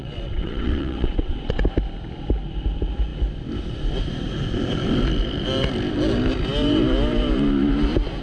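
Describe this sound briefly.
Motocross bikes racing: several engines revving up and down as they shift and accelerate, over a constant deep rumble.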